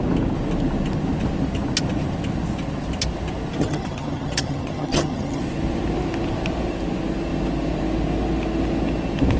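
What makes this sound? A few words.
car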